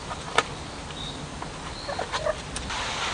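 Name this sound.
cat scratching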